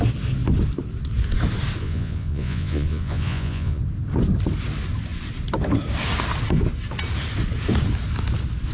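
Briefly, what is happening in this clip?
Sounds of a fishing kayak on the sea: a steady low wind rumble on the microphone with water noise, and scattered sharp knocks and clicks against the hull and gear.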